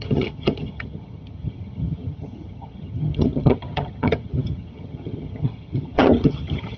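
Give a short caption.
Irregular knocks and thumps on a small fishing boat, over a faint wash of water.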